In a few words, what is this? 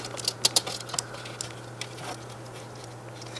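computer fan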